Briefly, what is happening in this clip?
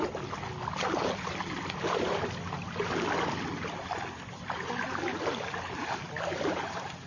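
People wading through shin-deep floodwater, each step a sloshing splash.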